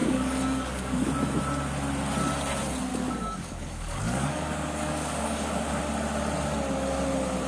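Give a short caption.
Diesel engine of a JCB Midi CX compact backhoe loader idling steadily.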